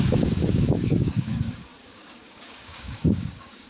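Wind buffeting the microphone in a low, uneven rumble that dies away about two seconds in, followed by one short low bump a little after three seconds.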